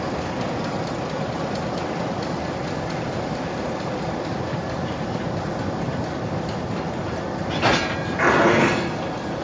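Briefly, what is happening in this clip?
Small mine locomotive running along the track: a steady engine and wheel noise.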